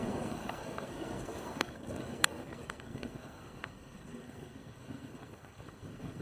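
Rain falling steadily on a pond, with wind rumbling on the microphone. A few sharp ticks stand out, the loudest about two and a half seconds in.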